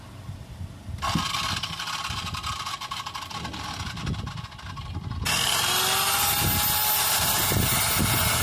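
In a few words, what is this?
power tool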